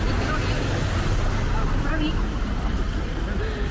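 Outdoor street ambience in a pedestrian square: indistinct voices of passersby over a steady low background rumble.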